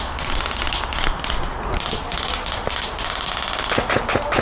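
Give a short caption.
Airsoft guns firing: scattered sharp cracks.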